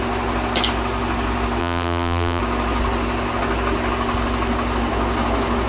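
Steady low background hum, with a pair of small sharp clicks about a second in and a few fainter ticks after, from a small plastic jar of acrylic powder and its lid being handled on a desk.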